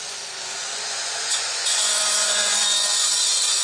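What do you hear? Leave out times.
Handheld circular saw cutting through a prefab wall panel, a loud, high-pitched cutting noise over the steady whine of the motor.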